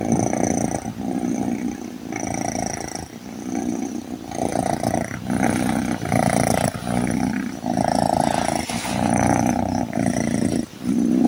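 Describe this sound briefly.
Calico cat purring softly and steadily.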